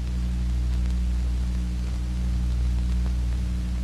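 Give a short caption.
Steady hiss and low hum of an old film soundtrack, with a few faint clicks.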